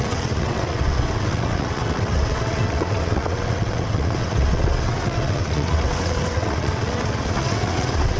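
Off-road motorcycle engine running on the move, its pitch rising and falling with the revs, under heavy wind noise on the microphone.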